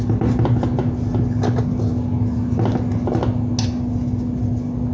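Small sharp metal clicks and taps of a screwdriver working the screws on the side cover of an Escualo spinning reel, coming in a few quick clusters over a steady low hum.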